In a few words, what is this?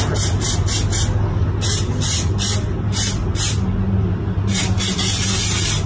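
hairspray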